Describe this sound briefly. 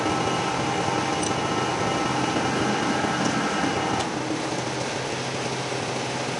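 Metal lathe running with a stub axle spinning in its chuck, a steady mechanical whine while the bearing seat is turned to size.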